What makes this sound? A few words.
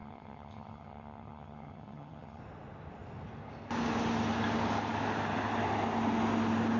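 machinery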